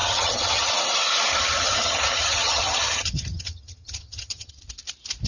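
Compressed air from an air-gun wand blasting dust out of a cylindrical air filter element: a steady, loud hiss that cuts off suddenly about three seconds in. It is followed by a rapid run of sharp clicks and rattles from a steel roller chain being handled.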